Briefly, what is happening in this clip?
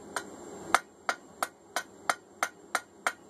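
Hand hammer striking a hot steel bar on an anvil.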